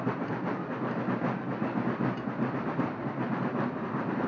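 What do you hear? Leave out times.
Dense, continuous clattering noise of a street procession.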